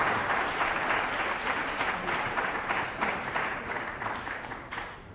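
Audience applauding, a dense patter of many hands clapping that gradually dies down toward the end.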